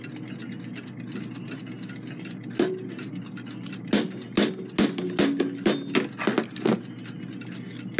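About a dozen sharp metal-on-metal taps on a clock movement's center arbor, struck with a makeshift hammer to drive the cannon pinion off. There is one tap about 2.5 s in, a quick run of taps in the middle and two more near the end, each ringing briefly. The pinion does not come free.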